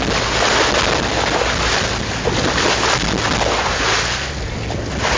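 Water rushing and splashing along the hull of a boat under way, in repeated surges of spray over a steady low rumble.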